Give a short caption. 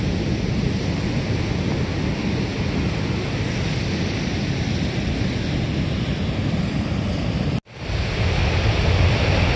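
Seaside ambience: a steady noise of surf, with wind rumbling on the microphone.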